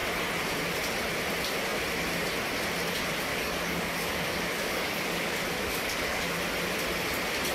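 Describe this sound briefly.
Heavy rain falling steadily on a tent canopy and on wet pavement: a dense, even hiss with scattered individual drop taps.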